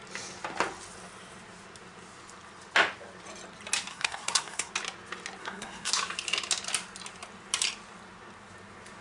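Kitchenware being handled on a wooden cutting board beside a stainless steel mixing bowl: one sharp knock about two and a half seconds in, then a run of small clicks and taps.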